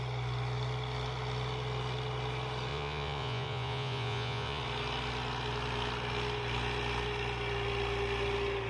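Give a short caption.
Farm tractor's diesel engine running steadily under load, pulling a cultivator through a flooded, muddy field. Its pitch shifts a little now and then.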